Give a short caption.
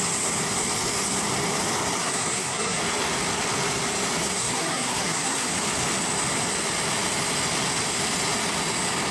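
Boeing 747-8F's GEnx-2B jet engines idling: a steady rush with a high whine over a lower hum.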